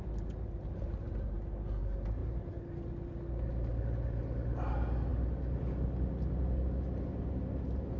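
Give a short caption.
Scania lorry's diesel engine running on the road, heard from inside the cab as a steady low drone.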